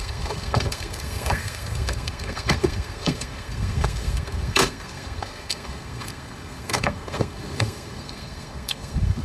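Ford Excursion's rear cargo door being unlatched and swung open: a series of short latch clicks and knocks, with one loud sharp clunk about four and a half seconds in.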